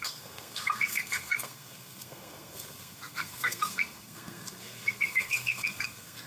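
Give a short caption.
Pet chicken clucking in short runs of quick notes, again and again.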